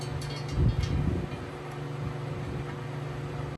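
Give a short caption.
Metal clinks and taps as a stainless turbo exhaust manifold is handled and fitted onto a Coyote V8, over a steady low hum.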